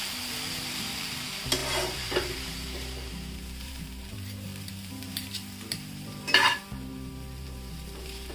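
Noodles being stirred and tossed with metal spatulas in a non-stick kadai over a gas flame: a light sizzle with spatula clacks and scrapes against the pan, the loudest about two-thirds of the way through.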